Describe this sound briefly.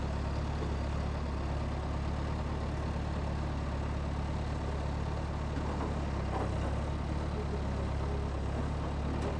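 Bobcat A300 skid-steer loader's diesel engine running steadily while it handles logs on a flatbed trailer.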